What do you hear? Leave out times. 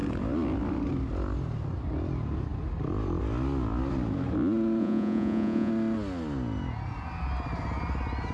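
Dirt bike engine revving up and down in short blips.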